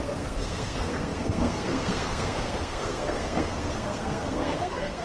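Austerity 0-6-0 saddle tank steam locomotive running light on the next track and pulling away, with a steady hiss of steam and a single sharp knock about one and a half seconds in.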